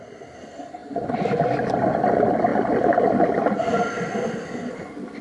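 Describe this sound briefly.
Diver breathing through a regulator underwater.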